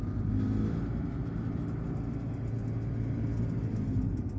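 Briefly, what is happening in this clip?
Moving passenger train heard from inside the carriage: a steady low rumble of running noise, with faint whines that rise and fall in pitch now and then.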